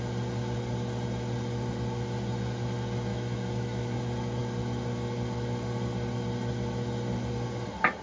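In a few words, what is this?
potter's wheel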